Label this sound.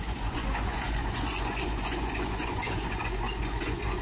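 excavator engine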